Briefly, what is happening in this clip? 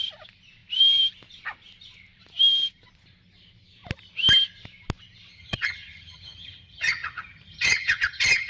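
Grey francolins calling.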